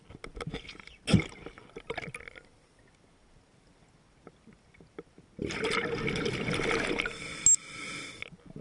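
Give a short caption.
Scuba regulator exhaust.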